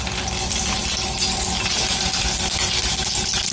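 Marinated chicken cubes frying in hot oil in a nonstick wok: a steady sizzle full of small crackling pops.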